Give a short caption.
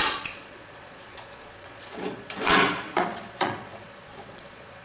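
Scattered clicks, knocks and short scrapes of plastic and metal parts being handled: the steering housing cover and red pedal lever of a Wolf Garten Cart being worked by hand.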